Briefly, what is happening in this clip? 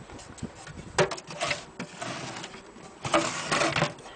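Irregular handling clatter: sharp knocks and clinks of metal and wood, with several longer rustling bursts, as an antique Willcox & Gibbs sewing machine, a stack of old papers and a wooden cover are moved about.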